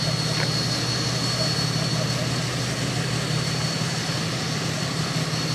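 Steady mechanical hum with a thin, high, constant whine over it.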